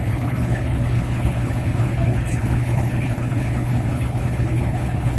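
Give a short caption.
A steady low mechanical hum, like an engine idling, holding an even level throughout.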